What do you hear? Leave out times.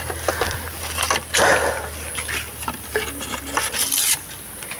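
Irregular close-up rustling, crackling and small clicks from hands handling the baited fishing line and rod and brushing through leafy branches.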